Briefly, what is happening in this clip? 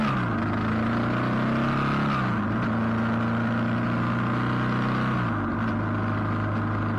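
Motorcycle engine pulling away from a stop and accelerating through the gears.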